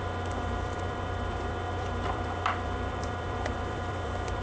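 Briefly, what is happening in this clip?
Steady electrical mains hum.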